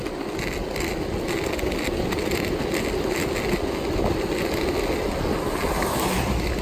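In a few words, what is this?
skateboard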